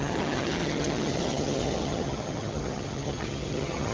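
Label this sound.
ocean waves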